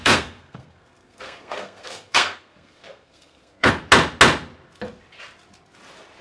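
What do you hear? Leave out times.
Cobbler's hammer striking the leather heel of a sneaker held on a steel shoe stand.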